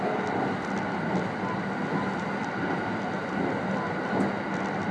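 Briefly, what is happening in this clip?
Electric train running at speed, heard from the cab.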